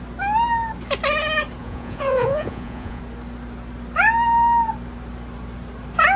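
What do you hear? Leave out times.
A domestic cat meows again and again: about ten short meows that rise and fall in pitch, with a few quicker chirps between them.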